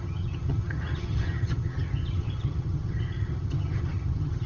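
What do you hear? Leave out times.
Steady low hum with a few faint light clicks and faint bird chirps.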